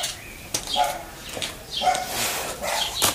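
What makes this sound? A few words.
animal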